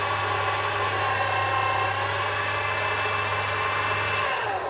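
Sherline micro lathe running with a steady motor hum and whine while a light finishing cut is fed on a bronze bush. About four and a half seconds in the motor is switched off and its whine falls away as the spindle spins down.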